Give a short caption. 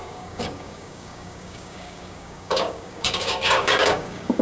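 Scattered metal knocks, clicks and short clatters from handling a Coleman propane camp stove and small metal fittings on a wooden workbench.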